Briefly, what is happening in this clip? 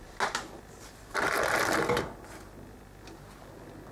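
A gloved hand rummaging through a metal drawer full of tangled cables and old mobile phones, in several short rustling, clattering bursts.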